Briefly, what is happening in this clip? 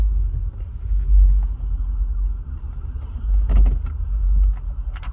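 Low rumble inside a car cabin that swells and fades unevenly, with a few brief clicks.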